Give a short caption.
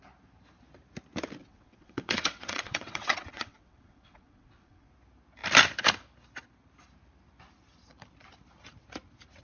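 Plastic VHS tape cases being handled and turned over, giving scattered clicks and knocks.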